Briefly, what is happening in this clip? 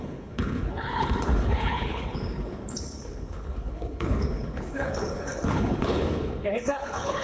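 Basketball bouncing on a hardwood gym floor during play, with players' and spectators' voices and shouts echoing through the gym.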